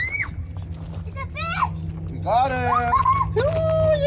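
Young children squealing and shrieking with excitement as a fish is landed: short high cries that swoop up and down, a cluster of them in the second half, and a longer held cry starting near the end. A steady low hum runs underneath.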